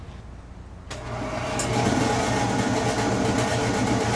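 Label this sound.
table saw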